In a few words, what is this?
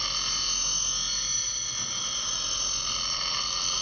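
bench grinder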